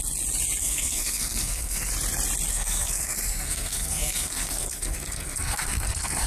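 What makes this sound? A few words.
hose water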